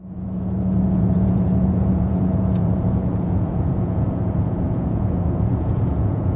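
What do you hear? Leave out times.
Mercedes-Benz Actros truck cruising on the highway, heard from inside the cab: a steady engine drone with road and wind noise.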